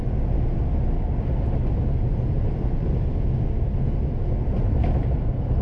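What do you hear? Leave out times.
Cabin noise of a Scania Fencer F1 coach on the move: a steady low rumble of engine and tyres on the road, holding level without any gear changes or revving.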